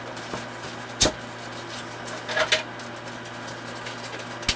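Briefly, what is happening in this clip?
Handling noise from unboxing: a cardboard mailing box being opened and a stack of thin wood veneer sheets rustling and clattering against a wooden table. It comes as scattered sharp clicks and taps with short rustles, over a low steady hum.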